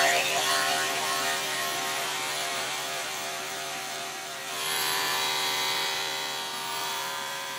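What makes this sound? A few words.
hair clipper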